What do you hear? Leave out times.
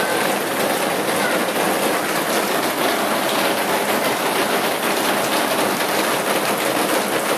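A steady, even rushing hiss of noise.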